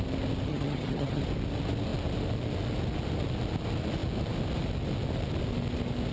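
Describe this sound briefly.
BMW E36 M3 at track speed, heard through heavy wind rush on an outside-mounted camera. Under the wind, the straight-six engine note climbs in pitch as the car accelerates.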